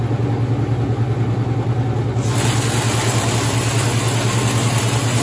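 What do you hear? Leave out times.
A late-1970s Maytag A806 top-load washer running with a steady low hum.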